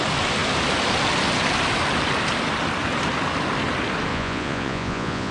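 Waterfall and rapids rushing with a steady, even roar of water.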